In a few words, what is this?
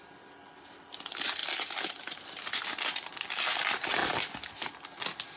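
card pack wrapper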